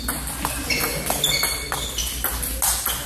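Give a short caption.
Table tennis ball being hit back and forth: quick sharp clicks of ball on paddle and table, with more clicks from other tables echoing around the hall.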